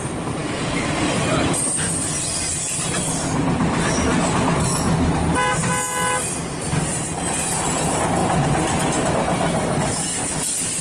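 Loaded autorack freight cars rolling past on the track, a steady rumble and rattle of wheels and car bodies. About five and a half seconds in, a short horn toot of under a second sounds over it.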